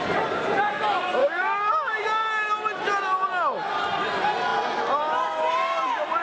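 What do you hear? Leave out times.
Crowd of spectators talking and shouting to the wrestlers.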